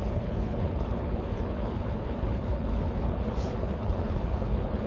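Semi-truck cruising at highway speed, heard from inside the cab: a steady low engine drone and road rumble. A brief faint hiss comes about three and a half seconds in.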